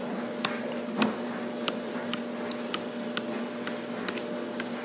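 Stylus tapping and ticking on a tablet screen while handwriting, a series of faint irregular clicks at about two a second over a faint steady hum.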